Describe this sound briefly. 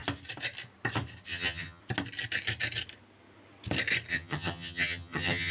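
Stone pestle grinding chilies, garlic, salt and sugar for sambal in a clay mortar: irregular scraping and rubbing strokes of stone on clay.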